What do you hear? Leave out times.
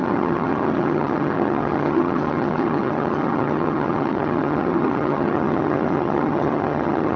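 Steady jet airliner cabin noise in flight: an even rush of engine and airflow noise, with a few faint ticks.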